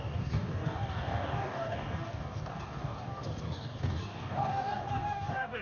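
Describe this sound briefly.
Din of volleyball play in a large, crowded sports hall.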